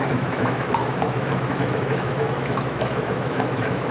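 Vinegar poured in a thin stream from a plastic jug into a tub of liquid soap batter (lye and oil) while a wooden spoon stirs it slowly: a steady trickle and slosh, with a few faint clicks.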